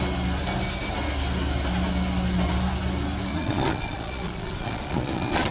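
Wheeled excavator's diesel engine running steadily as it works its hydraulic boom. There are two knocks, one about four seconds in and a louder one near the end, as the bucket digs into stony soil.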